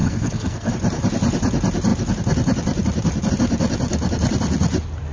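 Saw blade of a Gerber Suspension multitool cutting into a wooden log with rapid back-and-forth strokes, stopping near the end.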